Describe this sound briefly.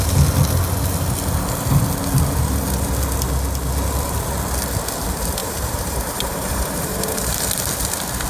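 Chicken grilling over charcoal.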